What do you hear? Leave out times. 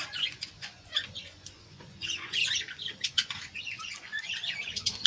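Budgerigars chattering.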